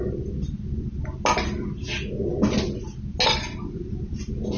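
Steel spoon scooping ghee out of a small steel bowl and tapping it into a bowl of flour: about five faint, sharp metal clinks, the loudest about a second and a half and three and a half seconds in.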